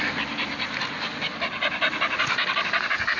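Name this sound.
dog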